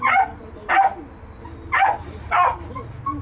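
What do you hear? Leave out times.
Dog barking repeatedly, about eight short barks at uneven intervals, the last few coming close together.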